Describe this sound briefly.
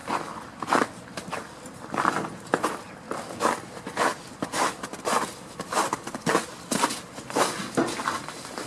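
Footsteps crunching through snow at a steady walking pace, one short crunch with each step.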